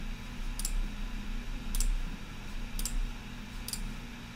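Five single computer mouse clicks spaced about a second apart, over a faint low hum.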